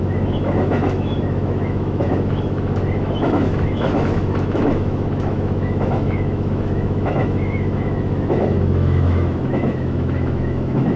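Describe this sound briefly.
GV-E400 series electric-diesel railcar running, heard from inside the front car: the diesel engine driving the generator gives a steady drone under irregular clicks of the wheels over rail joints.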